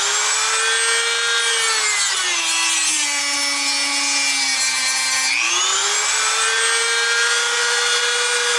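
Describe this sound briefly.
A high-speed handheld power tool cutting into a plastic Wiz-z-z-er spinning top.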